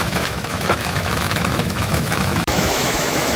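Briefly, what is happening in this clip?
Hailstones and heavy rain pelting down, with many sharp separate hits of hail over a steady rush.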